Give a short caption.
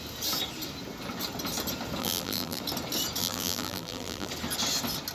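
Caterpillar 323D tracked excavator travelling, its steel tracks clanking and rattling in rapid irregular strokes over the steady running of its diesel engine.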